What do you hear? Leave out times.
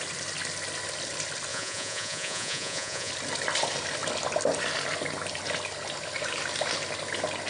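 Tomato stew with meat and stock bubbling and sizzling steadily in a large pot on the stove.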